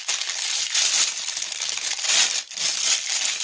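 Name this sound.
plastic bag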